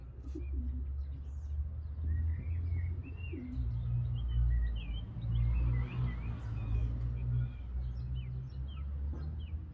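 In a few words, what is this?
songbird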